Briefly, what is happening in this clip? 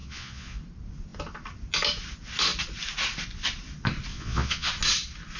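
Irregular sharp metallic clicks and knocks from hand tools working the main bolts on an aluminium BMW N55 engine block, as the bolts are loosened for bedplate removal.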